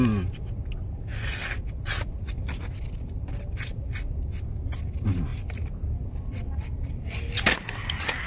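Wet chewing and lip-smacking of fresh pomelo pulp, many short mouth clicks, with a short hummed "mm" just after the start. A steady low rumble runs underneath.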